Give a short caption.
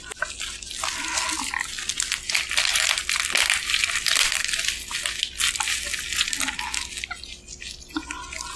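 Close-up eating of spicy marinated raw crab (yangnyeom gejang): crunching and sticky chewing on the sauced crab.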